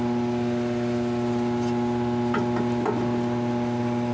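A steady hum throughout, with two light metallic clicks about two and a half and three seconds in as the new wheel hub bearing is worked into place against the steering knuckle.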